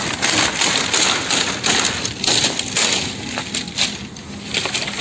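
Dense, rapid crackling and rustling of dry palm fronds, keeping up a fast irregular patter of small cracks without a pause.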